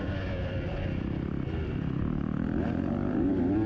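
KTM 125 single-cylinder two-stroke dirt bike engine running while riding, its pitch rising as the revs climb from about three seconds in.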